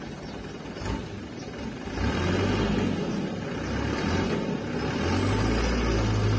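Diesel engine of a loaded dump truck revving as it pulls away, building up and getting louder from about one and a half seconds in, loudest near the end with a high whine over it.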